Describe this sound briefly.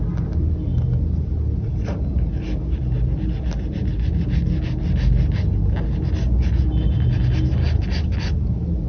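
Graphite pencil sketching on drawing paper.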